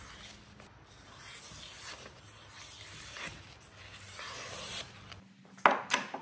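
A freshly sharpened axe edge slicing through a sheet of paper to test its sharpness: a papery hiss in several strokes. About five and a half seconds in come a few sharp knocks as the steel axe head is set down on the wooden workbench.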